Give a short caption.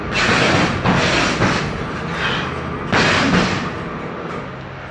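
Boxing-gloved punches landing on a hanging leather heavy bag.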